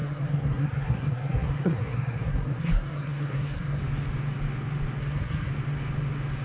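A shop rag wiping oil off the aluminium engine case around a freshly torqued drain plug, with a couple of small knocks about one and a half and two and a half seconds in. A steady low hum from an evaporative swamp cooler runs underneath.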